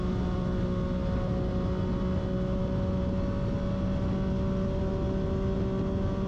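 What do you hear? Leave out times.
Triumph Daytona 675's inline three-cylinder engine pulling under steady acceleration on the road.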